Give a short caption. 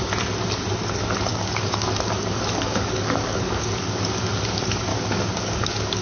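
Mutton kofta balls deep-frying in a pot of hot oil: a steady bubbling sizzle dotted with many small crackles and pops.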